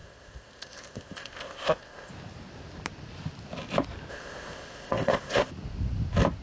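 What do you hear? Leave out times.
Kitchen knife chopping an onion on a wooden cutting board: irregular sharp knocks of the blade on the board, some single and some in quick runs.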